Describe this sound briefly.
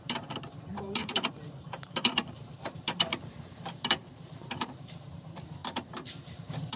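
A hand wrench working a bolt on a steering rack end, with sharp irregular metallic clicks as the tool is swung and reset. A steady low hum runs underneath.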